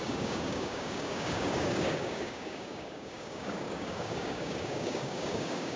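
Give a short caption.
Steady rushing water noise heard underwater through a camera housing, a low hiss that swells and eases slightly.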